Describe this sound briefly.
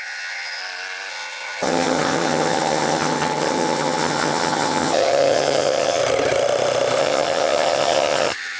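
Cordless TICHOP TJS-18-B jigsaw running and sawing a curve through a thick wooden board.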